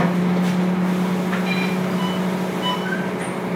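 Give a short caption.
Scania K230UB bus heard from inside the passenger cabin while under way: a steady low drone from the engine and drivetrain.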